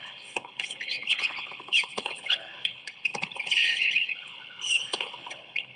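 Tennis rally on a hard court: sharp pops of racquet strikes and ball bounces about once a second, with sneakers squeaking on the court surface between them.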